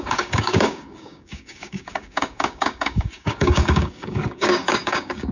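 Spring-loaded metal draw latches on a 12-volt car fridge being unclipped and the lid opened: several quick clusters of sharp metallic clicks and clacks.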